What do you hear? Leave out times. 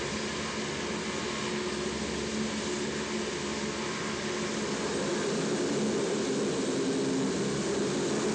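LCAC hovercraft's gas turbines and lift fans running steadily over open sea, mixed with the hiss of thrown spray.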